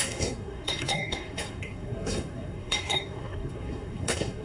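Metal spoons and chopsticks clinking against ceramic bowls and plates during a meal: about seven separate clinks, some with a short ring.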